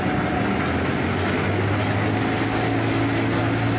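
Engine-driven drum concrete mixer running with a steady hum that strengthens about one and a half seconds in, under a general hubbub of building-site work.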